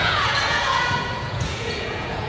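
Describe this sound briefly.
Volleyball impacts echoing in a gym.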